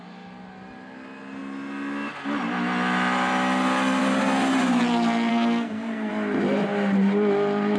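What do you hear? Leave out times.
Competition cars on a hillclimb run accelerating hard past, one after another, with abrupt cuts between them.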